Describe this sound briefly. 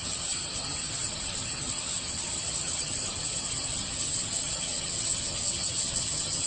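Steady high-pitched insect drone, typical of summer insects in the trees.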